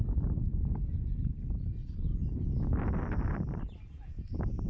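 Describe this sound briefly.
Wind buffeting the microphone in a steady low rumble by the water, with people's voices in the background.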